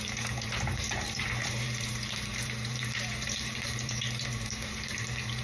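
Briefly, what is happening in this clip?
Garlic cloves sizzling in hot olive oil in a nonstick frying pan, a steady hiss with scattered crackles as they are stirred with a spatula. A steady low hum runs underneath.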